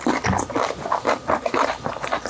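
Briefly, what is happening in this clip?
Close-miked eating.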